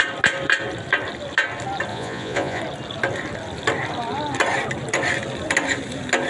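Steel spatulas clattering on a large iron griddle as kata-kat meat is chopped: a fast run of metallic strikes, about five a second, that slows after a second and a half to scattered single strikes and scrapes, with the mixture frying underneath.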